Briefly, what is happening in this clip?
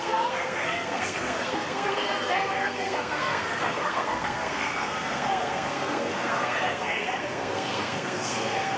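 Babble of many children's voices talking and calling out at once, a continuous busy chatter.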